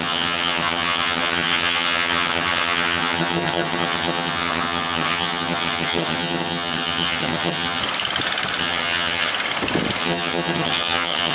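Strong wind buffeting the microphone over breaking surf, in uneven gusts, with a fishing boat's engine running underneath.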